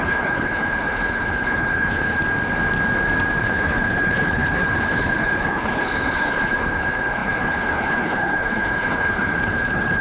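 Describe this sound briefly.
Multiplex FunCub model airplane's electric motor and propeller in steady cruise: a high whine held almost at one pitch over a constant rush of air, heard from a camera on the airframe.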